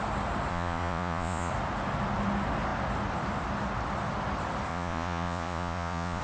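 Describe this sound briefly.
Steady woodland outdoor ambience: an even background hiss with a thin, high steady tone above it and no distinct event.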